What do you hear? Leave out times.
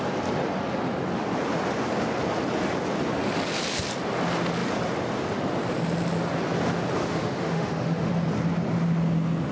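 Wind buffeting and water rushing under speeding powerboats.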